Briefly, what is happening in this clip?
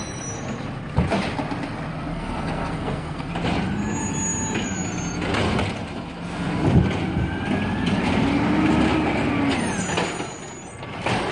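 Peterbilt garbage truck working along the street, growing louder as it draws near. Its engine revs up and falls back in several swells, with short hisses and a few sharp clanks between them.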